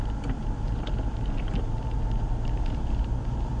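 Car driving on a wet road, heard from inside the cabin: a steady low rumble of engine and tyres, with a few faint ticks.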